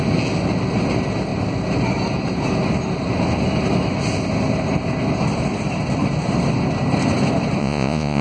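Steady running noise of a moving city bus heard from inside the passenger cabin, an even low rumble with no distinct events.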